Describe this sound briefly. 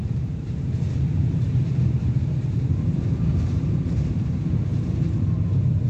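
Stagecoach single-decker bus 21257 (YJ09 FWE) under way, heard from inside the saloon: a steady engine and road drone, with a faint whine that comes and goes and a few short knocks and rattles.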